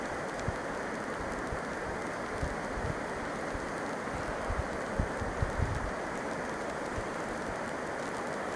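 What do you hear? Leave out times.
Steady rush of a mountain river flowing through a rocky gorge, with wind buffeting the microphone in low, uneven bumps.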